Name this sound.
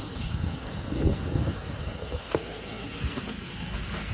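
cicada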